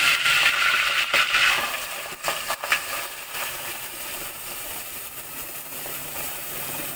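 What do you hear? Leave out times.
Curry leaves sizzling loudly in hot oil in an aluminium pressure cooker.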